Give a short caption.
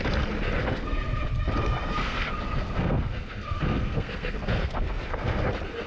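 Mountain bike running fast down a rocky dirt trail: rumbling tyre noise and the bike rattling and knocking over rocks and roots.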